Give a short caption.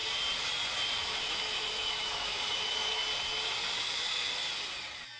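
Black and Decker 550W Alligator powered lopper, a corded electric chainsaw lopper, switched on sharply and cutting through a thick tree branch.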